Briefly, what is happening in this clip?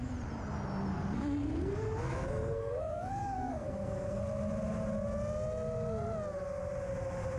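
FPV quadcopter's brushless motors and propellers whining, the pitch following the throttle.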